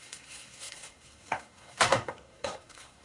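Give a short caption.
Kitchen prep sounds at a napa cabbage: irregular knocks and clatters of a knife and hands on a plastic cutting board and of cabbage pieces set into a stainless-steel tray.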